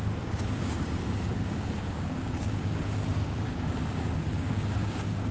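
Motor boat running on open water: a steady low engine drone with water rush and wind on the microphone.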